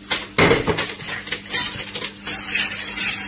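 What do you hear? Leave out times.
Milk pouring from a plastic jug into a stainless steel pot.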